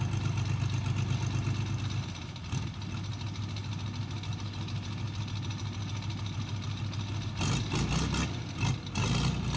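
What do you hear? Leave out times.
Engines of dredging machinery running steadily: a continuous low diesel-like drone from the pontoon suction dredge's pump engine and the excavator working beside it. The drone eases and swells slightly a couple of times.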